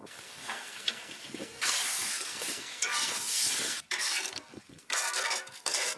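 Raw country-chicken pieces sizzling as they drop into hot oil and fried onion-tomato masala in an iron kadai. From about two and a half seconds in, a metal ladle scrapes and rings against the pan as the chicken is stirred through the sizzling masala. The sound stops and starts abruptly several times.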